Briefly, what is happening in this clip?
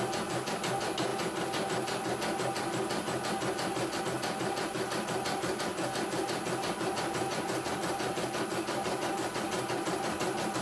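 CNY E900 computerized embroidery machine stitching out a design: the needle runs in a rapid, even stitching rhythm over a steady machine hum as the embroidery unit shifts the hoop.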